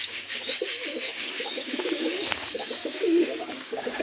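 Domestic pigeons cooing, call after call overlapping, low and wavering.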